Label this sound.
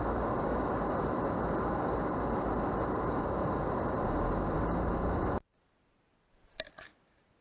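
car interior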